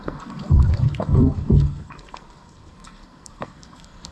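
Oars working an inflatable raft on a river: a few heavy low knocks and splashes of the strokes in the first half, then quieter water with small scattered ticks.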